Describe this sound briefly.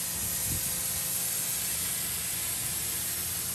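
Pressure washer spraying a jet of water onto a carpeted floor mat: a continuous hiss of spray with a steady hum of the machine under it.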